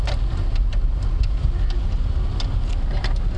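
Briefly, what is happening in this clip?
Cabin noise of a Lada Kalina estate driving slowly: a steady low rumble of engine and road, with frequent small clicks and rattles.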